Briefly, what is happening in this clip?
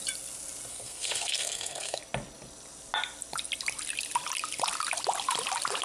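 Water poured from a glass measuring jug into a plastic pitcher of cut fruit, trickling and splashing over the fruit slices.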